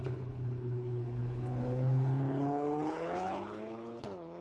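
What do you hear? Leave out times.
Volkswagen Golf R Mk7's turbocharged 2.0-litre four-cylinder accelerating hard as the car pulls away.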